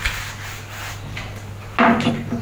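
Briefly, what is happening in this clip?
Dry rubbing on a whiteboard, a duster or hand sweeping across the board.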